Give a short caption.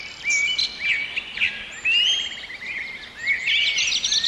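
Wild songbirds singing in a steady chorus of chirps, quick trills and short whistles.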